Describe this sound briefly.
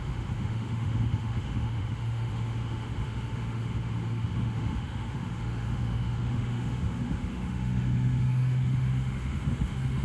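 CrossCountry Class 221 Super Voyager diesel-electric train pulling through the station, its underfloor diesel engines running with a low drone whose pitch steps up and down several times as the carriages go by.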